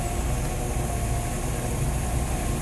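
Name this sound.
forklift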